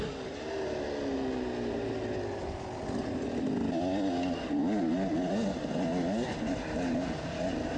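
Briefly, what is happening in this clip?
Husqvarna enduro motorcycle engine under way, the revs climbing and dropping again and again as the rider accelerates along a dirt track.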